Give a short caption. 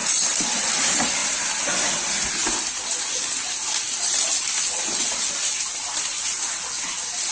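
Plastic wrapping crinkling and a cardboard carton rustling as a boxed water heater is handled and lifted out, with irregular crackles and small knocks over a steady hiss.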